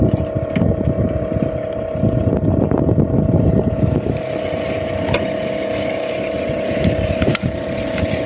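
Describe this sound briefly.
A boat's engine running steadily, a constant drone with a low rumble beneath it. A few sharp clicks come through it.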